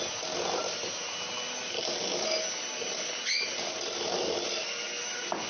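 Electric hand mixer running steadily on low speed, its beaters whipping eggs and sugar in a glass bowl.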